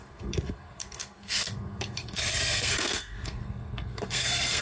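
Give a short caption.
Cordless electric screwdriver driving in the screws of the side cover on a 43cc brush-cutter engine. It runs in several short whirring bursts with small clicks between them.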